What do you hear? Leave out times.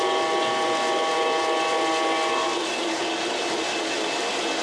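O-gauge model trains rolling on three-rail track, a continuous running noise of wheels and motors.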